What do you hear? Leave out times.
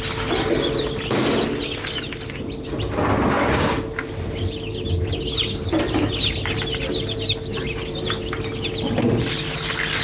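A crowd of newly hatched chicks peeping constantly in many short high calls, over the steady hum of the egg incubator.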